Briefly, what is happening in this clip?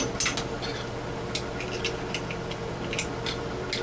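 Scattered light clicks and taps of plastic 3D-printer extruder parts being handled and fitted together.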